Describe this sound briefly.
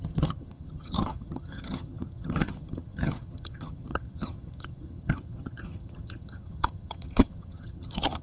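Close-miked ASMR chewing of crunchy food: an irregular, continuous run of crisp crunches and bites.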